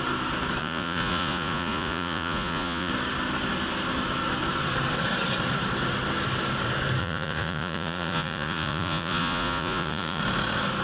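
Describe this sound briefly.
Pressure washer running steadily: an engine drone under the hiss of the high-pressure water spray, with no break.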